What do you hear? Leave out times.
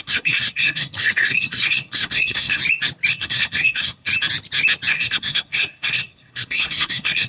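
Dense, unbroken chorus of bulbul calls, sooty-headed bulbuls mixed with ruby-throated bulbuls, in rapid, repeated high chirps: a bird-lure recording.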